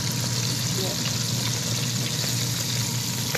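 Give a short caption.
Cornmeal-coated catfish nuggets deep-frying in hot oil.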